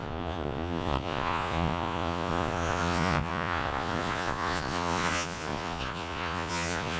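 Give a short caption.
Ice skate blades gliding and scraping on rink ice: a continuous hiss of blade noise with a few sharper scrapes and clicks, over a steady low hum.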